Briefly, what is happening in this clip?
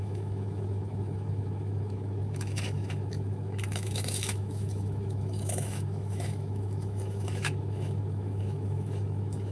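A steady low hum throughout, with scattered sharp crackles and clicks, several in quick clusters, as snack crackers and their wrapping are handled.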